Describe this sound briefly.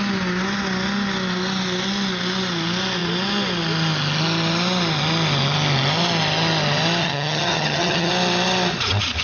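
Turbocharged pulling-tractor engine of a red International Harvester at full throttle hauling a pulling sled. Its note wavers up and down as the tractor hops, and a whine climbs in pitch.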